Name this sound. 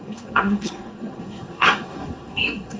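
fork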